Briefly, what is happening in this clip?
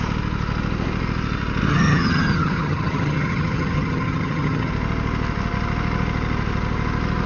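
Aprilia RS457 parallel-twin engine idling steadily.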